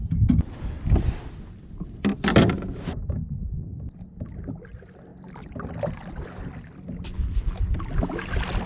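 Knocks and handling noise on a plastic kayak, the loudest about two seconds in, then a steady swish of water along the hull as the kayak is paddled.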